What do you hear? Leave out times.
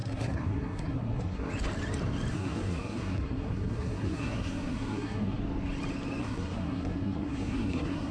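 Motorboat engine running with a steady drone, under a constant wash of wind and water noise.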